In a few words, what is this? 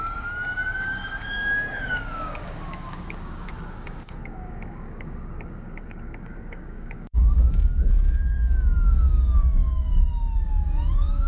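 siren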